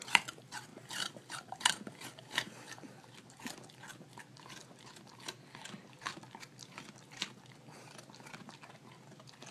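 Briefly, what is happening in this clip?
A dog chewing a crunchy treat.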